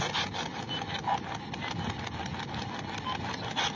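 Ghost box sweeping rapidly through radio frequencies, giving a steady run of choppy radio static chopped into many quick short bursts.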